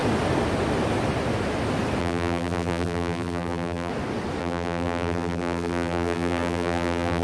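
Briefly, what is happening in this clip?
Ocean surf: waves breaking and washing in a steady rushing hiss.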